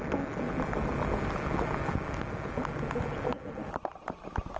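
Class 121 'bubble car' diesel railcar pulling away and receding, its engine and wheel rumble full of irregular sharp clicks. The rumble falls away about three and a half seconds in, leaving scattered sharp clicks.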